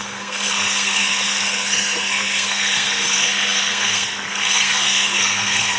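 Handheld angle grinder running steadily against metal, a harsh hiss over a steady motor hum, easing briefly about four seconds in.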